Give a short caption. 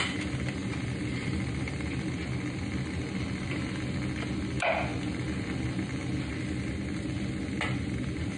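An egg frying in a non-stick pan, a steady sizzle. Small clicks are scattered through it.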